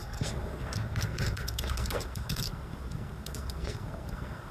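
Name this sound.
keyboard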